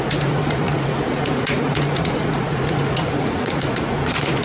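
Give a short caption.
Plastic snack bag crinkling in the hands as it is squeezed, with many irregular sharp crackles.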